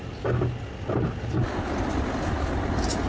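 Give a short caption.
Firm green mangoes handled on a glass tabletop: about nine sharp knocks and clunks over a low steady hum.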